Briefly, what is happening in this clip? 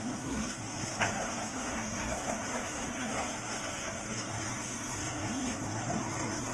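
Timberwolf S426 Turbo Shredder wood chipper's diesel engine running steadily.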